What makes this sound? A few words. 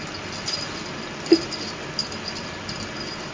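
cat toy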